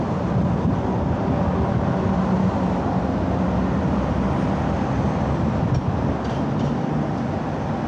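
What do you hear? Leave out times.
Ebbelwei-Express tram set running around a track loop, a steady rolling rumble mixed with road traffic.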